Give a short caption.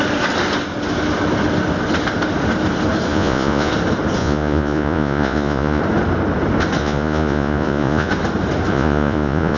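LDE2100 (060-DA) diesel-electric locomotive under full throttle, its Sulzer 12LDA28 engine running loud with the wheels clattering over the rails.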